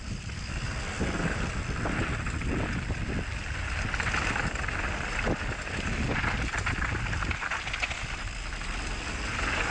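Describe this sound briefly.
Wind buffeting the microphone on a fast mountain-bike descent, over the hiss and crunch of tyres on a dirt and gravel trail and knocks and rattles as the bike runs over bumps.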